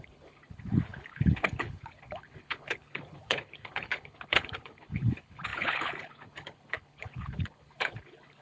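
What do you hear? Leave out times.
Water splashing and sloshing irregularly as a dense crowd of farmed fish churns at the surface of a cage, over a faint steady low hum.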